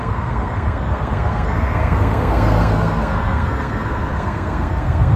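Cars passing on the road: tyre and engine noise swelling as a car goes by about one and a half to two and a half seconds in, then easing off. A short, loud low rumble comes near the end.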